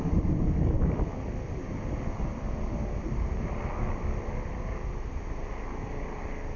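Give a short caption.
Strong wind buffeting the microphone.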